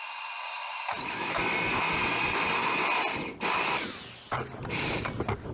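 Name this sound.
drill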